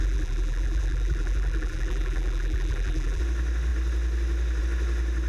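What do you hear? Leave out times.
Aerolite 103 ultralight's two-stroke engine running steadily in flight.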